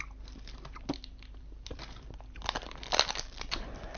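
Close-up chewing of a Hi-Chew green apple fruit chew, with small sticky mouth clicks. Near the end comes a brief louder run of plastic candy-wrapper crinkling.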